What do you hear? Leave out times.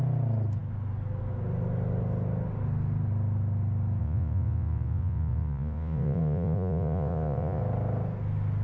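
Straight-piped Toyota GR86's 2.4-litre flat-four exhaust heard from inside the cabin while driving. The engine note climbs in pitch under acceleration a few times.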